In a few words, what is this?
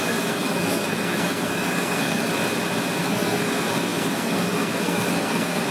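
industrial machinery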